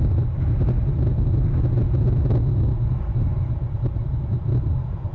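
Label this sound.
rumble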